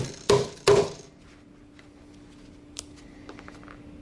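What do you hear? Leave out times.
Claw hammer driving single steel rivets of Flexco SR rivet hinged fasteners through a conveyor belt into the MSRT applicator tool, for the rivets' initial set.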